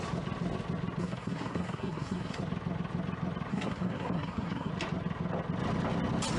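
Truck engine idling steadily, with a couple of sharp clicks about three and a half and four and a half seconds in.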